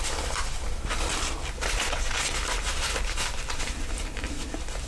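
Paper banknotes being handled and counted out, a series of irregular soft rustles and flicks of the bills, one crisper snap about two seconds in.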